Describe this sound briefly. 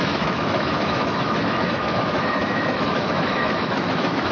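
Steam traction engine running: a loud, steady, dense noise.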